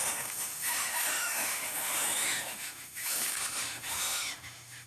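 Kraton RC monster truck's electric motor whining, revving up and down several times as the truck digs up a loose dirt slope throwing dirt, fading away near the end.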